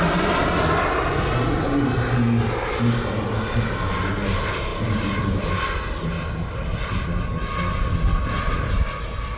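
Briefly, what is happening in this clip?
Four JetsMunt 166 model jet turbines on a large RC Airbus A380 running in flight with a steady high whine as the model passes overhead.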